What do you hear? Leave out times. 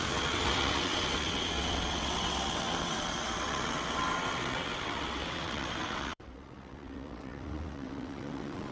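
Diesel buses in street traffic.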